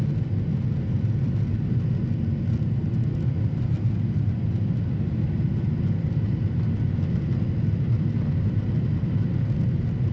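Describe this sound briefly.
Steady roar of a passenger jet's engines and rushing air heard inside the cabin during the climb after takeoff, with a faint steady hum running through it.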